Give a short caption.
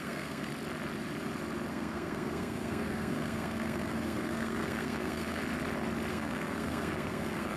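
Piston engines of light propeller aircraft running at low power on the taxiway.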